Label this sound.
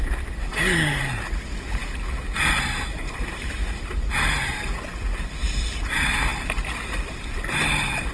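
paddle stroke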